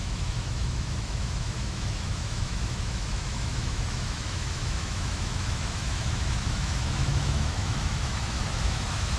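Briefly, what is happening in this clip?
Fountain water splashing, a steady hiss that gradually grows louder, over a steady low rumble.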